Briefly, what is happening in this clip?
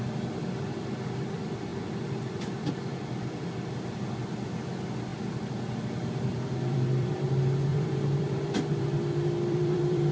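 A military patrol vehicle's engine and road noise, heard from on board while driving.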